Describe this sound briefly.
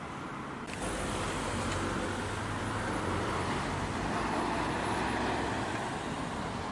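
Road traffic and vehicle engines running steadily, including the engine of a truck-mounted crane.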